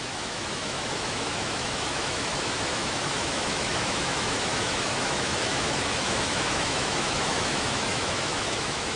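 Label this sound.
waterfall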